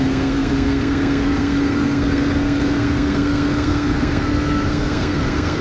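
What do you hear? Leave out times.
Go-kart engines running hard during a race, their pitch climbing and dropping again and again as the karts accelerate and slow, over a constant rumble of noise.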